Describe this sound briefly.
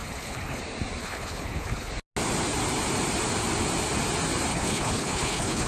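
Steady rush of river water over rocks.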